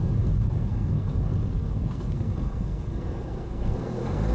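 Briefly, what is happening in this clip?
Car engine and road noise heard from inside the cabin as the car drives slowly along a lane.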